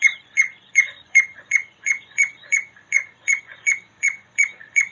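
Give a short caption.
Recorded bird calls.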